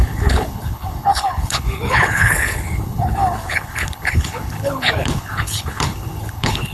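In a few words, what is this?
basketball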